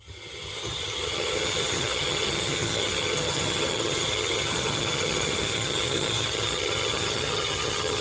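Electric hand mixer running steadily, whipping egg whites to a foam in a glass bowl. It stops near the end, followed by light clatter of bowls and utensils.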